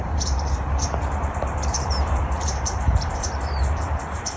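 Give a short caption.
Small birds chirping: many short, high chirps, some gliding in pitch, over a steady low rumble.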